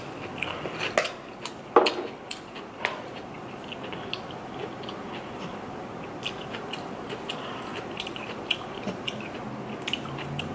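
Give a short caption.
Close-miked crunching and chewing of a raw cucumber, with many crisp crunches scattered throughout.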